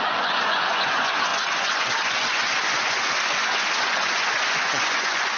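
Studio audience applauding, breaking out at once and holding steady.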